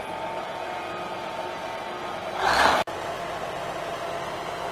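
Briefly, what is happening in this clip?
Cummins NTA-855 six-cylinder turbo diesel of a Case IH 9370 Steiger tractor running steadily.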